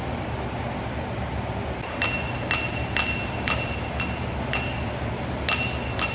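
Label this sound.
dish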